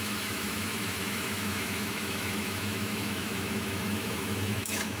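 Kitchen exhaust fan running: a steady, loud electric motor hum with a rushing hiss. Two brief metallic scrapes near the end.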